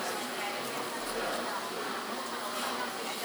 New Paltz, NY, USA - Element 93 Cafe
Element 93 Cafe is a food service option for the SUNY New Paltz community. The recording was taken using a Snowball condenser microphone and edited using Garage Band on a MacBook Pro. The recording was taken during a busy time of day